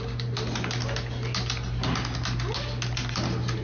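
Typing on a computer keyboard: irregular key clicks, a few a second, sparser in the first half-second. A steady low hum and faint television voices sit underneath.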